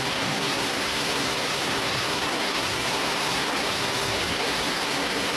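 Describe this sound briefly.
Steady rushing of fast-flowing river water pouring into a pool, a constant even hiss with no breaks.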